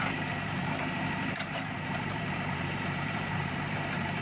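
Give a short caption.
JCB backhoe loader's diesel engine running steadily while its backhoe digs out a muddy drain, with a steady high whine over the engine and a few sharp knocks at irregular intervals.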